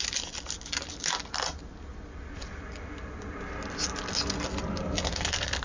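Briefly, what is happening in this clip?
Cellophane wrapper of a Topps trading-card pack being torn open and crinkled by hand: a few sharp crackles.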